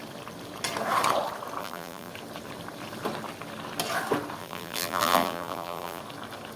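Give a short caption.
Chicken and potato curry simmering and sizzling in a metal pan, a steady bubbling hiss.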